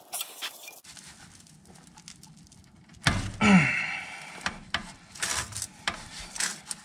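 Hand tool working at the hydraulic oil filter under a Mahindra 1626 tractor: scattered clicks and scrapes of metal, with one loud sound falling in pitch for about a second a little after three seconds in.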